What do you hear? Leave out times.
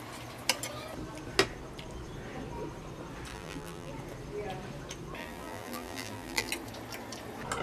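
Metal spoon clicking and scraping against a bowl as food is cut and scooped, with a handful of sharp, spread-out clicks.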